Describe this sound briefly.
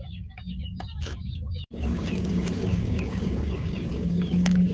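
Small birds chirping in the background over a low hum, with a few sharp clicks.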